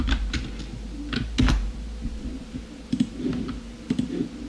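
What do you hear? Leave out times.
Computer keyboard being typed on in short, irregular bursts of keystrokes.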